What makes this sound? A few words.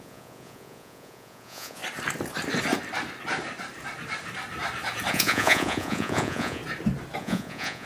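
dog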